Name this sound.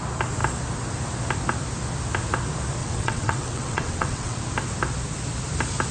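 push button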